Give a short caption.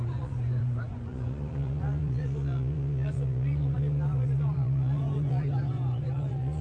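A moored boat's engine running steadily with a low hum.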